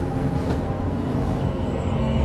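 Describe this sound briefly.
Car doors of a Toyota RAV4 being worked over a low steady hum: a few light clicks and knocks of handling.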